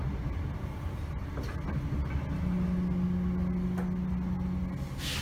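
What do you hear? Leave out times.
Class 321 electric multiple unit running, heard from inside the carriage: a steady low rumble.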